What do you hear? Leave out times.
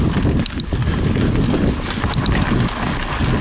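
Mountain bike riding over a dirt and gravel forest trail: tyre rumble on the ground with many quick rattles and knocks from the bike over bumps, and wind noise on the microphone.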